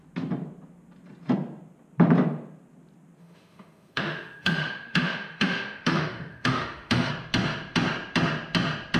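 Hammer blows driving a long wooden handle into a steel shovel head's socket. Three spaced strikes come first, then from a little past the middle a run of about a dozen steady strikes, roughly two a second, each leaving a brief ringing tone.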